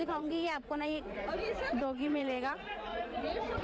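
People talking close by, with voices through most of the stretch and chatter behind them.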